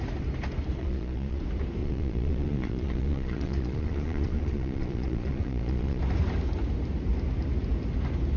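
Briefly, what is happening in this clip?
Boeing 777-300ER cabin noise during landing: a steady rumble.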